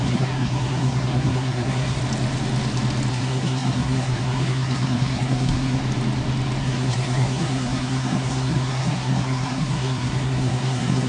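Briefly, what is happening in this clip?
Battered catfish pieces sizzling and crackling in hot canola oil in a cast-iron skillet, over a steady low hum.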